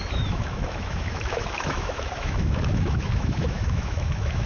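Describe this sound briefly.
Water and wind sounds around a small fishing boat on a lake: an uneven low rumbling wash with light splashes and clicks.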